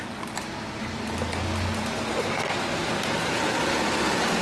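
Light clicks and taps of plastic Play-Doh cake maker parts being handled and pressed together, the loudest a quick double click near the middle. Under them a steady rushing noise grows louder toward the end.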